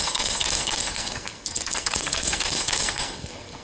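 Steel hair-cutting scissors snipping hair in rapid runs of cuts, with a short break in the middle. The snipping stops about three-quarters of the way through.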